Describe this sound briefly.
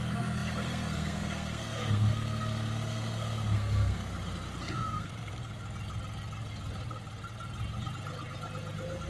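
John Deere loader tractor's diesel engine running as the loader pushes and lifts sand.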